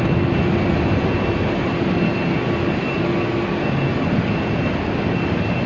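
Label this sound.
aircraft engine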